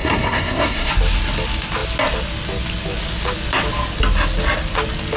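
Grouper pieces sizzling as they fry in shallow oil in a steel pan. A metal spatula clicks sharply against the pan twice, about a second and a half apart.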